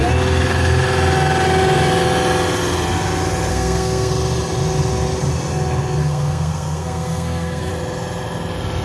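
Caterpillar 236D skid steer's diesel engine revving up in the first half-second, then running steadily at high speed as the machine travels.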